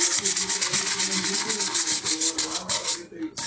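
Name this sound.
rubbing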